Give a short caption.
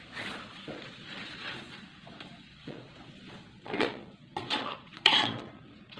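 Metal spatula scraping and knocking against a wok as a thick chili sauce is stir-fried, over a faint frying sizzle. The strikes come irregularly, a few ringing briefly.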